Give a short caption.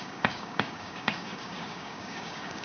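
Chalk writing on a blackboard, faint.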